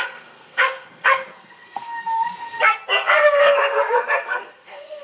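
Nursing puppies whimpering and yelping: a few short, sharp cries, then drawn-out high whines from about one and a half seconds in, with a busier stretch of overlapping whining just after three seconds.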